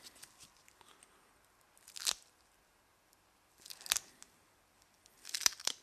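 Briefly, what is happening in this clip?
Gloved fingers handling a sticky tyre-repair string plug while threading it into the eye of the insertion tool: short crackling, tearing rustles as the tacky plug and the gloves pull apart, in about five scattered bursts.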